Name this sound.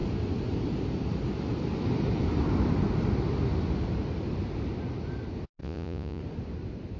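ocean surf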